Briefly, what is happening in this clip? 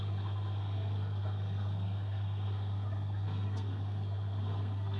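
A steady low hum that holds the same level throughout, with a faint hiss above it.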